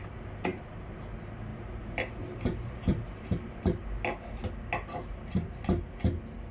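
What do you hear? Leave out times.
Kitchen knife chopping garlic on a wooden cutting board.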